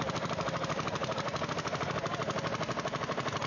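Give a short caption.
Single-cylinder two-stroke hot-bulb engines of vintage Landini tractors running hard while pulling ploughs: a loud, rapid, even popping exhaust beat like a machine gun. The beat changes pitch at a few points as different tractors come in.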